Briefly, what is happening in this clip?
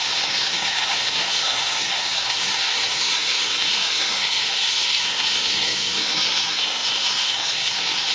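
Battery-operated tin toy police motorcycle running.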